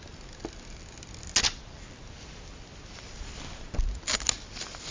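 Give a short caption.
Close-up handling sounds from peeling an Apple logo sticker off its backing sheet with metal tweezers: soft peeling and crinkling of the thin plastic.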